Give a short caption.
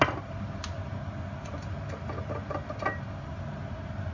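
Olive oil heating in a nonstick frying pan, giving scattered sharp ticks and pops.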